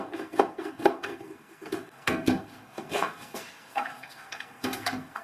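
Irregular clicks and knocks, about two a second, from the bandsaw's upper blade guide being worked by hand. The guide will not go up far enough, because the saw's throat is too small for the cut.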